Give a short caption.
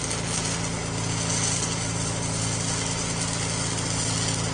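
Electric arc welding on a steel tree-shear jaw: a continuous crackling, hissing arc over the steady drone of an engine running underneath.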